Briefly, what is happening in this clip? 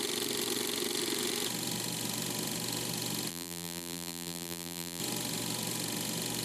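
Steady ambient drone of a film score: an even hiss with several held low and high tones.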